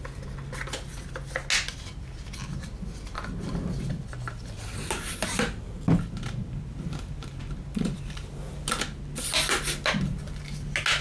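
Handling of GoPro accessories: scattered sharp clicks and snaps, with a short rustle about five seconds in and a quick cluster of clicks near the end.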